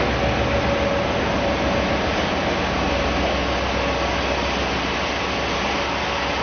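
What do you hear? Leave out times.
General Motors G22 diesel-electric locomotive running steadily as it pulls a passenger train out.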